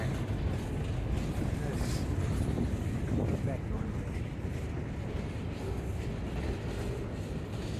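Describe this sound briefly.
Freight cars of a passing freight train (boxcars and covered hoppers) rolling by close up: a steady rumble of steel wheels on rail, with rattles and a few clanks from the car bodies and couplers.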